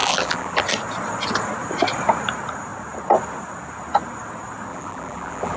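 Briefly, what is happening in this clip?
Masking tape and paper being peeled by hand off an outboard cowling's decals after spray painting.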